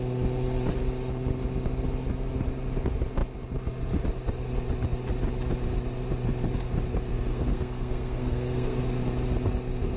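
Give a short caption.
Suzuki GSR750's inline-four engine and exhaust running at riding speed, with wind noise.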